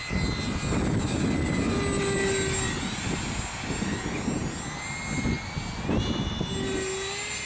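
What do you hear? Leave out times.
Freewing mini MiG-15's 64 mm electric ducted fan whining in flight, its pitch rising and falling as the throttle and passes change.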